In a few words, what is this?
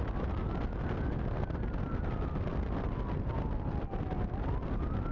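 siren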